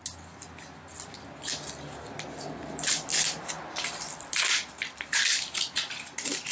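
Foil being torn off the neck of a champagne bottle and its wire cage worked loose by hand: a run of crinkles and small clicks, the sharpest about four and a half seconds in.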